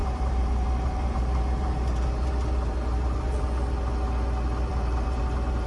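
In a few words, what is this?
combine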